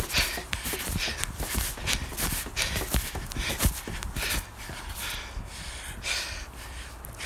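Footsteps on outdoor wooden stairs during a stepping drill: irregular knocks of shoes landing on the wooden treads, the loudest about three and a half seconds in, with hard breathing between steps.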